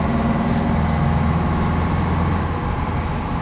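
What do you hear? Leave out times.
Porsche 356 B's 1582 cc air-cooled flat-four heard from inside the cabin while driving.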